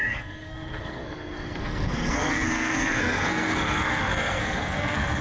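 Parkzone Sukhoi 29 electric RC aerobatic plane in flight, its motor and propeller whining. The whine rises in pitch as the throttle comes up right at the start, then climbs again from about one and a half seconds in and grows louder.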